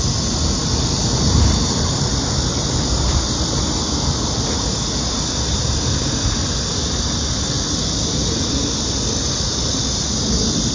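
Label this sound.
wind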